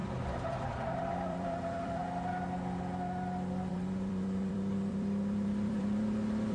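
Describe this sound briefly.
Ford Sierra XR4x4 V6 engine heard from inside the cabin on track.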